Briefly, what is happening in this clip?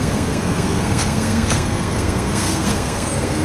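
Steady rumble of car traffic driving through a covered parking garage.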